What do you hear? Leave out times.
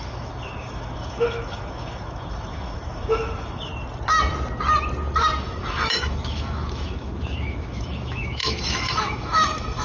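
Fowl calling on and off, with a few sharp clicks or knocks.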